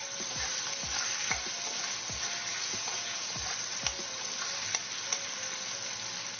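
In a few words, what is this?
frying food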